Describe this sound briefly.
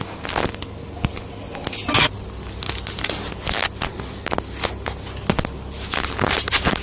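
Intermittent clinks and knocks of a metal ladle against a cooking pot and baking tray as hot sauce is spread over cauliflower.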